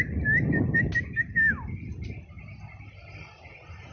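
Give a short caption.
A person whistling a call to the dogs.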